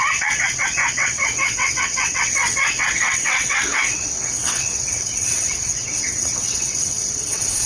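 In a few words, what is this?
junglefowl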